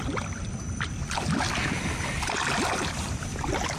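A large hooked trout thrashing and splashing at the water's surface as a landing net is scooped under it, in a few short splashes, the biggest about one and a half seconds in and again from about two and a half to three seconds in.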